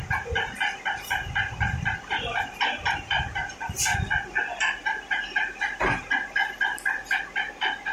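A bird calling in a fast, steady series of short clucking notes, about five a second, with one sharp click about two-thirds of the way through.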